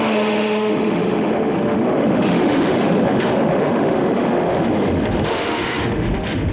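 Fiat 130 sedan exploding in a fireball about two seconds in, a sudden burst that widens into a sustained noise of fire and blast. Before that, the noise of the car driving by.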